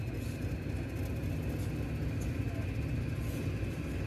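Diesel passenger train running slowly into the platform with a low, steady engine rumble.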